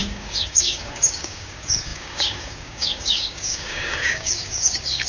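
Small birds chirping faintly in the background: a string of short, high, falling chirps, about two to three a second.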